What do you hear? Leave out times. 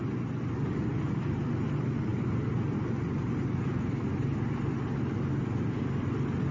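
Tractor engine running steadily under a constant rushing noise as it pulls a flame-weeding bar of burner jets across the field.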